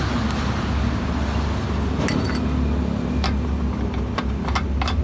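A few short metallic clicks and clinks from a small used petrol engine being handled, over a steady low hum.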